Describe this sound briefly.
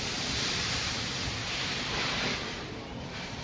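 Pearl millet pouring from a sack onto a heap of grain: a rushing hiss that swells and eases in waves.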